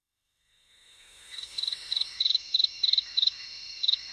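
Night insect chorus fading in over the first second: a steady high cricket trill, with short chirps about four times a second that pause after a couple of seconds and then give one more. A low hum comes in near the end.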